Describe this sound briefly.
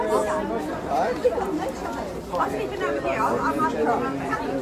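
Indistinct background chatter of several people talking, quieter than a close voice and with no words standing out.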